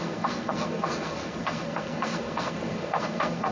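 Chalk writing on a blackboard: a run of short, irregular taps and scratches as a formula is written out.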